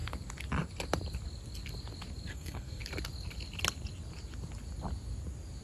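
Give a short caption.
A cat eating dry kibble.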